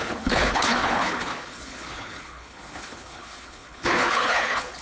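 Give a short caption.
Kitchen clatter as an oven door and a roasting pan are handled. There are several knocks and clatters.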